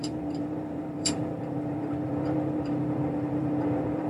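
A few faint metallic clicks and clinks of hand tools being worked in the engine bay, the clearest about a second in, over a low steady hum.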